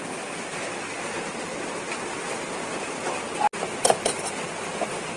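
Steady background hiss. About three and a half seconds in, a spoon clinks against a bowl a few times as batter is stirred.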